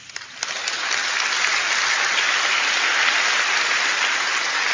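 Audience applauding: a few scattered claps that build within about a second into steady applause.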